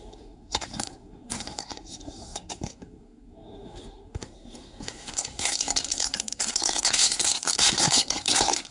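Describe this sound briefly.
A Topps Chrome foil card pack being torn open and its wrapper crinkled.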